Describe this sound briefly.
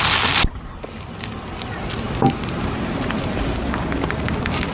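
Crickets sizzling and crackling in a steel wok over a wood fire while being stirred with a metal spatula, with a couple of sharp clicks.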